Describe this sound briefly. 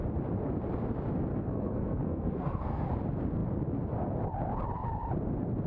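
Wind buffeting the microphone of a camera on a moving bicycle, a loud, steady rumble, with tyre noise from the road.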